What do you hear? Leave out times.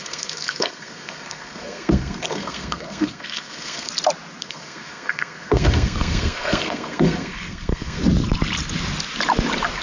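A wooden canoe being paddled on calm water.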